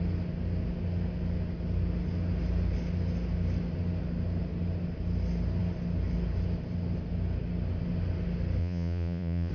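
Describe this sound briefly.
Straight razor scraping through lathered stubble, faint crisp scratching in short runs of strokes, over a steady low hum.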